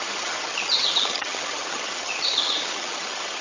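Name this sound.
bird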